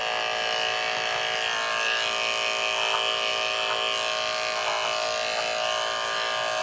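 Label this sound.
hair clippers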